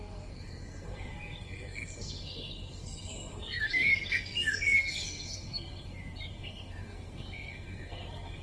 Atlantic Pond, Ballintemple, Cork, Ireland - Dawn Chorus w/ Prominent Blackbird
Recorder placed on a tiny tripod in the grass facing east. Cloudy with very little wind, before dawn. I attempted to catch the reverb from the clearing in the trees. I like how prominent the blackbird ended up to the right of the stereo.
Munster, Ireland, 3 May